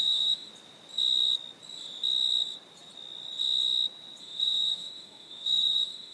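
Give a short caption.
A cricket chirping.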